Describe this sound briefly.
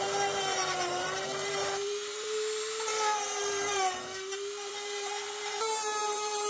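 Rotary tool with a cut-off disc whining steadily as it cuts through 3D-printed plastic, its pitch wavering and dipping slightly now and then as the disc bites.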